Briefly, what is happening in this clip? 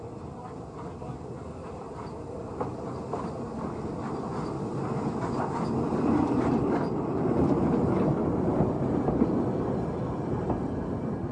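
Train running along the track.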